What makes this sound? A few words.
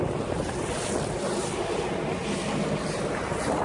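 motorboat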